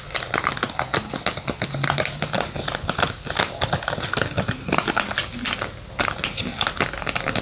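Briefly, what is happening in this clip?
Long acrylic fingernails rapidly tapping and crinkling a thin clear plastic sheet, a dense, irregular run of sharp clicks and crackles.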